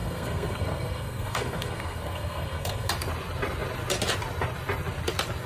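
A metal ladle stirring a pot of curry, knocking and clinking irregularly against the rim and sides of the aluminium pot, the loudest knock about one and a half seconds in. A steady low rumble runs underneath.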